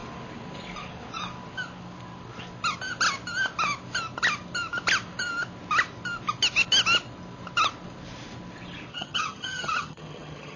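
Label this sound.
squeaky toy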